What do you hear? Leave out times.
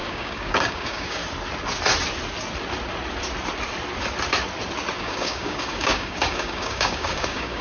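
Scattered light clicks and taps of seeding tools being handled.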